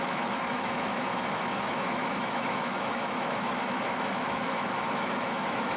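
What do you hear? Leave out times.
Metal lathe running steadily under a turning cut, a carbide insert cutting a steel bar, with a few steady whining tones over the even cutting and machine noise.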